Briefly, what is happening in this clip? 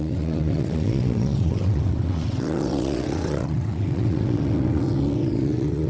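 Motorcycle engines rumbling steadily as a string of motorcycles rides past one after another.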